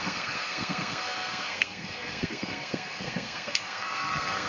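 Electric hair clippers buzzing steadily as they cut short hair at the nape, with two sharp clicks, about one and a half seconds in and about three and a half seconds in.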